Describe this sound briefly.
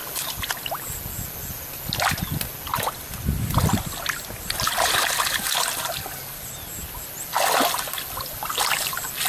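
Bare feet and hands splashing and sloshing in shallow muddy water among grass, in short irregular bursts, with a quieter stretch early on and more frequent splashes later.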